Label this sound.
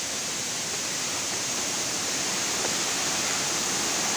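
waterfall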